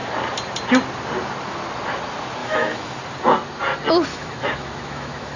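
Car radio giving only static: a steady hiss with scattered crackles and brief broken fragments, no station coming in because there is no signal. Under it, the steady drone of the car running, heard inside the cabin.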